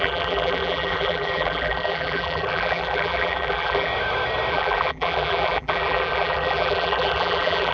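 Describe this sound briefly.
Realistic PRO-43 handheld scanner receiving the International Space Station's slow-scan TV downlink: steady FM static with faint beeping tones alternating between two pitches underneath, a signal too weak to decode.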